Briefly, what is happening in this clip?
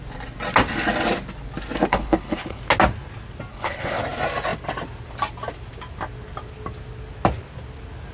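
Small knife slicing garlic cloves held in the hand, the cut pieces dropping onto a ceramic plate: scattered sharp clicks and taps with a few brief rustles.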